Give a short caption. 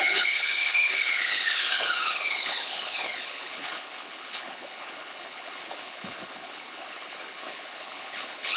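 Handheld trim router whining as it cuts along the plywood edges of a subwoofer box, its pitch dipping and recovering as the bit takes load.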